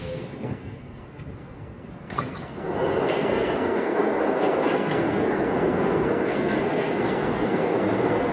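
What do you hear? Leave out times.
Budd R32 subway train running into an underground station: a loud, steady rush and rumble of steel wheels on rail.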